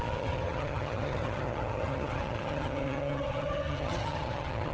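Car cruising steadily through a tunnel, heard from inside the cabin: a constant low drone of engine and road noise with faint engine tones drifting slightly in pitch, and no revving or backfires.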